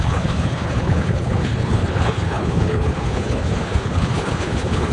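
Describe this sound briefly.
Loaded centerbeam flatcars of a freight train rolling past steadily, their wheels running on the rails in a continuous loud roar.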